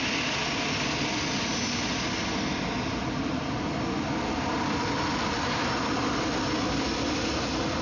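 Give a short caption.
The twin jet engines of an Airbus A319 running at low ground power as it taxis: a steady whine with several held tones over a rush of noise.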